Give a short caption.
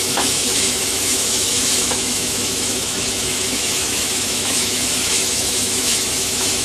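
Shredded vegetables sizzling steadily in hot oil as they are stir-fried in a non-stick wok, with a few light scrapes of a plastic spatula against the pan.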